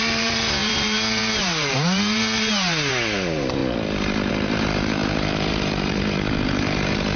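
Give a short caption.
Chainsaw cutting wood at full throttle in two long runs, its pitch sagging and recovering several times as the chain bogs in the cut.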